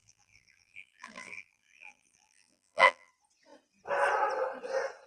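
A dog barking: one sharp bark about three seconds in, then a longer bark call a second later. Birds chirp faintly at the start.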